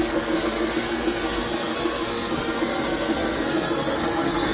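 Cordless drill motor running at a steady speed, drilling pilot holes through the van's sheet-metal roof.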